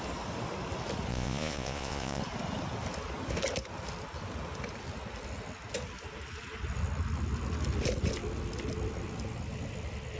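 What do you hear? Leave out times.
Wind rumbling on the microphone and the bicycle's rolling noise as it is ridden along, broken by a few sharp knocks.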